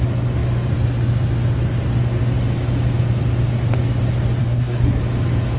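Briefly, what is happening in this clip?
Steady rumble of a moving passenger train heard from inside the carriage, with a constant low hum under it.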